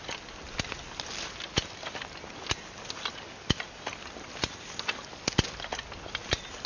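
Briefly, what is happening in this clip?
Hi-Lift jack being worked by hand.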